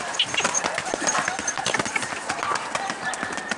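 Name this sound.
horse hooves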